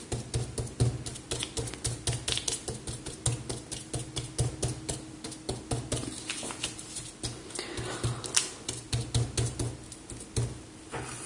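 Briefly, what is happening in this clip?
Kitchen dish sponge, scouring side down, dabbed with paint over and over onto thin paper on a wooden table.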